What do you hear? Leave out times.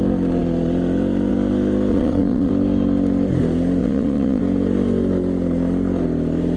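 A 2016 Kawasaki Brute Force 300 ATV's single-cylinder engine running under load while riding, its note rising and falling with the throttle.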